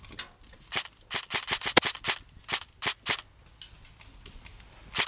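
Airsoft electric rifle (VFC Avalon Calibur AEG) firing single shots on semi-auto as sharp cracks in quick, irregular strings. A run of about a dozen shots comes through the middle, then a faster cluster near the end.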